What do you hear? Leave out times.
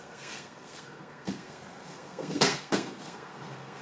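Padded sparring sticks striking gloves and bodies in stick sparring: about a dozen sharp hits at irregular intervals, some single and some in quick pairs.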